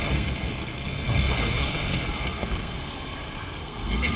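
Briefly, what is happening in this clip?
Jeep Liberty's engine running at low revs as it crawls over a log on a dirt trail.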